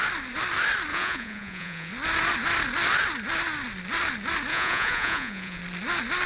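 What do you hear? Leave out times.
Small nitro glow engine of a 1/8-scale RC8B off-road buggy, heard close up from an on-board camera.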